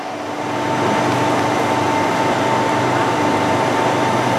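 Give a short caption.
Steady hum of running engines with several constant tones.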